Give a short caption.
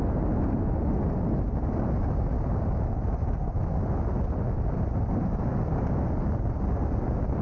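Steady, loud rumble of road and wind noise under a GQ Nissan Patrol on leaf springs driving along a limestone road: tyre noise and air rushing past the microphone under the vehicle.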